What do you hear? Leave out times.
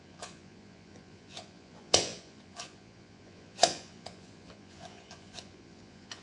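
Sharp plastic clicks from a toy tool being pressed and worked against a plush toy.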